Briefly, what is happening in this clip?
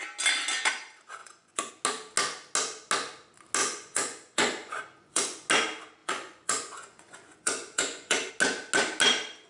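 Ball-peen hammer striking a strip of sheet metal over the edge of a metal block, bending it into a flange.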